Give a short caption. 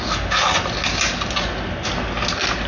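Irregular light clicks and knocks of small objects being handled, over a low steady hum.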